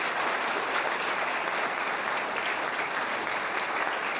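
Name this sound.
applause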